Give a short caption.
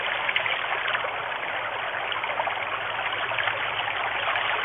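Shallow stream running steadily over stones and gravel.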